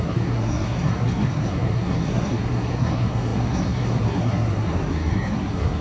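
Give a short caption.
Interior noise of a 2013 Karsan Avancity S Plus articulated city bus under way: steady engine drone with road and body noise, a noisy ride.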